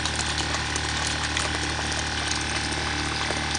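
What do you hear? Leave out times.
Small 12-volt pump running steadily, circulating Evapo-Rust solution through a hose and pouring it back into a stainless tank from a brass elbow, the liquid splashing into the bath over a constant low hum.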